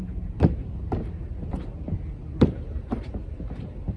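Feet landing on plastic aerobic steps during weighted step-ups: about six uneven knocks, two of them louder.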